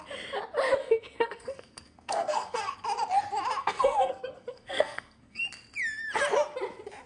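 A baby and a woman laughing hard together, in repeated bursts of laughter broken by short breaths, with a few high-pitched squeals near the end.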